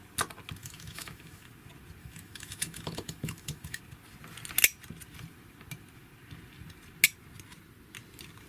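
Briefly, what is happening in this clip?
Small plastic parts of a GHD Platinum hair straightener's handle and cable swivel being handled and pressed together: scattered light clicks, taps and rustling.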